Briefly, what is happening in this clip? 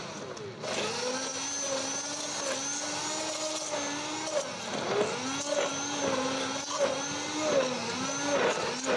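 Hand (immersion) blender pureeing roasted pumpkin chunks with water in a steel pot: a steady motor whine whose pitch repeatedly sags and recovers as the blade works through the chunks.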